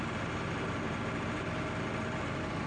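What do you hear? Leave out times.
Small tractor's engine running steadily.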